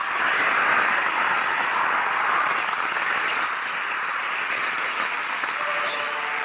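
Running noise of an N-gauge model train carrying an onboard camera: a steady rushing rattle of small wheels rolling on the track. Faint thin steady tones join in over the last couple of seconds as it rounds a curve.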